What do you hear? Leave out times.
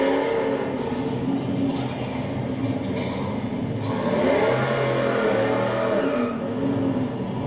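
V8 muscle cars with blowers through the hood revving and accelerating away, in several loud surges, heard played back through a room loudspeaker.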